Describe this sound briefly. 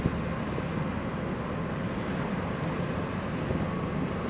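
Steady low rumble of the ferry Superferry's engines as it arrives and manoeuvres in port, with a faint steady hum over it.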